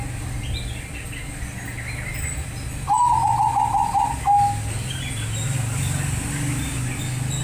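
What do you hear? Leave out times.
Bangkok-line zebra dove (perkutut) cooing.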